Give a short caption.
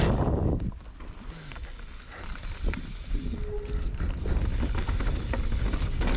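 Full-suspension mountain bike riding fast down a rocky dirt trail, heard from a chin-mounted camera. There is a steady rush of wind and tyre noise with a low rumble, and frequent knocks and rattles as the bike rolls over rocks.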